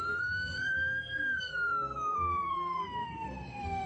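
Ambulance siren in a slow wail: the pitch rises for about a second and a half, then falls slowly through the rest, over the low rumble of the vehicle.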